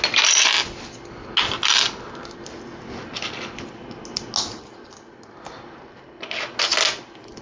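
Loose plastic LEGO pieces clattering and clicking against each other and the tabletop as hands pick through a pile. The loudest clatter comes at the start, with smaller bursts of clicks about one and a half seconds in and again near the end.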